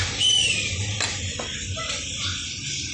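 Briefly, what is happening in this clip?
Metal spatula knocking against the pan a couple of times while stirring malunggay leaves into the soup, over a steady low hum.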